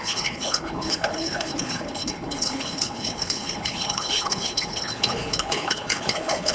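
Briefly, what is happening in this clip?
A spoon stirring sugar into a drink in a steel jug, clinking quickly and repeatedly against the metal sides.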